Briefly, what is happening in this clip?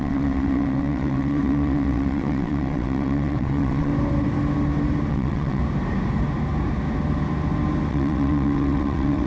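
Electric commuter train running at speed through a tunnel, heard from inside the carriage: a steady rumble of wheels on rail with a steady traction motor whine.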